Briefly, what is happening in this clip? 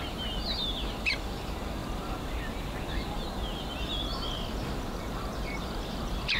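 Outdoor birdsong with several birds chirping and calling.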